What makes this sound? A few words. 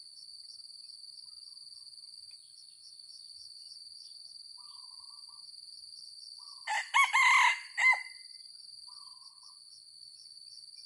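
junglefowl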